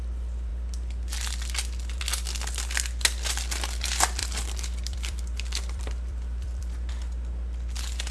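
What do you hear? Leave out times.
Silver foil trading-card pack wrappers crinkling and tearing in irregular handfuls as packs of Topps Star Wars cards are ripped open and handled.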